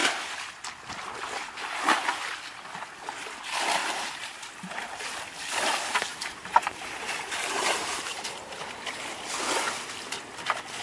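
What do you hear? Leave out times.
Water being bailed out of a shallow muddy pool with a bucket.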